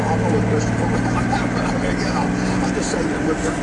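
Vehicle engine and road noise heard from inside the cabin while driving, a steady low drone that eases off near the end.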